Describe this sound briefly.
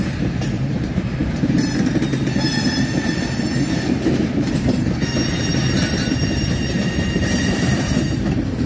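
Freight train of tank cars rolling past: a steady rumble of steel wheels on rail with clicking over the rail joints.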